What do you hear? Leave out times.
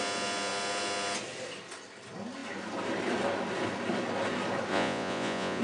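Miele Automatic 416 front-loading washing machine.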